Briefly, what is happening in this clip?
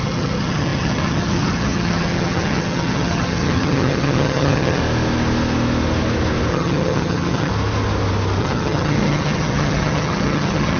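Bandolero race car's single-cylinder Briggs & Stratton engine running loud and steady at racing speed, with small shifts in pitch.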